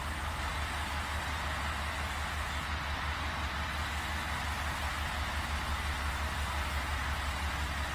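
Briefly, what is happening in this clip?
Steady machinery drone of an industrial liquid-painting line with an overhead conveyor: a strong low hum with a fast pulse under an even hiss, unchanging.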